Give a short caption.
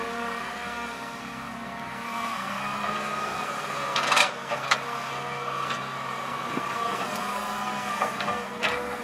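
Hitachi hydraulic excavator running under load, its engine and hydraulic pump giving a steady whine that shifts in pitch as the boom and bucket move. Several times the bucket clanks and crunches through the soil.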